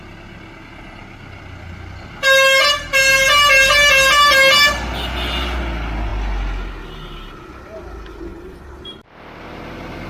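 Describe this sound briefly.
Road traffic passing.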